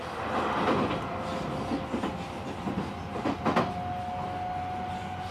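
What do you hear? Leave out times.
E531 series electric train running and accelerating, heard from inside a motor car: the inverter-driven traction motors give a whine of several tones that slowly rise in pitch over the rumble of the wheels on the rails.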